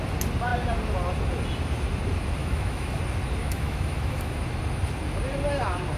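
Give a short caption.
Outdoor ambience.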